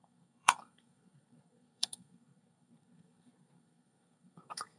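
Computer mouse clicking: a single sharp click a little under a second in, a quick pair of clicks about two seconds in, and a few softer clicks near the end.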